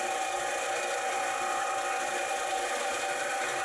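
Label web drive machine running steadily, pulling the label web past the sensor: an even whir made of a few steady tones over a hiss.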